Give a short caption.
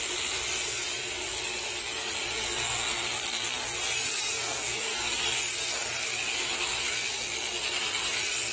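Sheep shearing handpiece running steadily, its cutter chattering across the comb as it cuts through a Finn sheep's long fleece.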